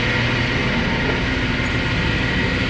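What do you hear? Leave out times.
Steady mechanical drone inside a passenger ferry: the hum of the ship's engines and ventilation, even in level, with a few faint steady tones in it.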